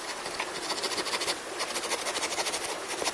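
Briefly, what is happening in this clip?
Hand pruning saw cutting down into an upright wooden log, in quick rhythmic back-and-forth strokes.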